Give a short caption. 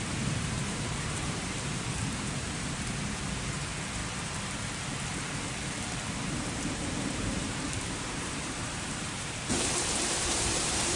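Night thunderstorm: steady rain with thunder.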